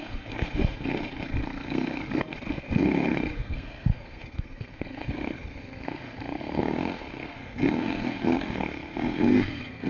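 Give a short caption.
Dirt bike engine revving up and down with the throttle, with frequent knocks and clatter as the bike jolts over the rough track.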